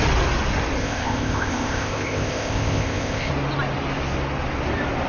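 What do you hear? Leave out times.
Street traffic: a vehicle passes.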